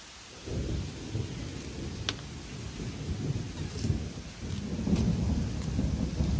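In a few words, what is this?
rumble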